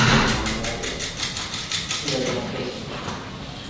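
A sharp knock just after the start, the loudest sound, then a run of small clicks and rattles over the next two seconds, as 3D-printed plastic parts and M3 bolts are handled and set down.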